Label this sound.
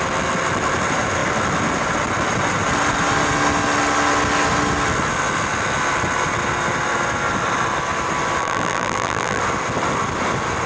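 motorcycle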